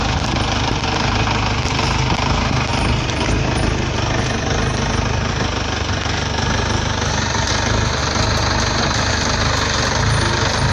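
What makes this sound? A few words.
jeep engine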